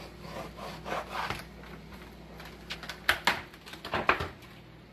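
Clear plastic wrap crinkling as it is handled and smoothed over raw chicken breasts, with a few sharp crackles about three and four seconds in.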